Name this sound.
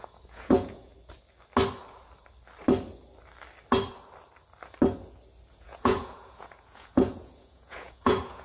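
sword strikes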